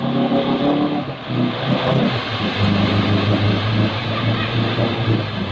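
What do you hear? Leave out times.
Off-road 4x4's engine revving hard, its pitch rising and falling again and again as the tyres spin and churn through deep mud.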